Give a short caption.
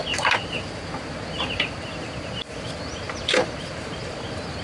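Irregular sharp knocks and taps from hand work on wood or bamboo, some single and some in quick clusters, over a steady high insect drone with birds twittering now and then.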